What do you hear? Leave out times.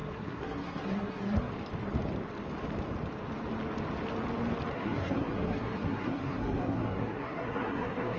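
A steady rushing, rumbling noise.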